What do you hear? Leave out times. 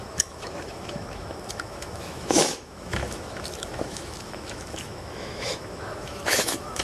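Close-up eating sounds: chewing and wet mouth smacks as curry-soaked rice is eaten by hand, with fingers squishing and scraping the rice on a steel plate.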